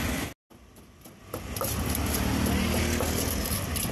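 Wooden pestle knocking in a mortar as green papaya salad is pounded: several short, irregular knocks over a steady hum of street traffic. The sound drops out briefly about half a second in.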